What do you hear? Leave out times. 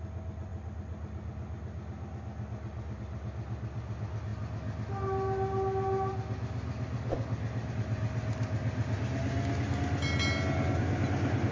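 Sri Lanka Railways Class M6 (EMD G22CW) diesel locomotive approaching and passing with a passenger train.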